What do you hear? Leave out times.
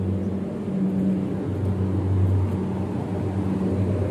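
York reciprocating chiller running with a steady mechanical hum and a slight regular pulsing.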